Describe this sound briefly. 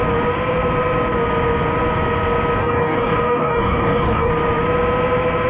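Small quadcopter drone's motors and propellers running steadily while it hovers: a continuous whirring hum with a whine that wavers slightly in pitch.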